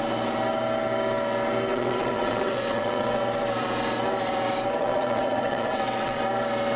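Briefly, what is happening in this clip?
1935 Gallmeyer & Livingston No. 35 surface grinder grinding the steel face of a blacksmith anvil flat.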